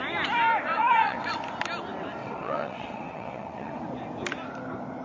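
Voices calling out across a soccer field during play, heard for about a second near the start, with a few sharp knocks scattered through, over steady outdoor background noise.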